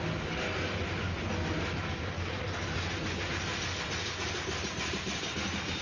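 Loaded coal hopper cars of a freight train rolling past close by: steady noise of steel wheels on the rails, with rattling from the cars.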